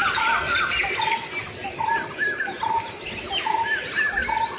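Birds calling: one bird repeats a short, steady note about once a second while others chirp higher over it.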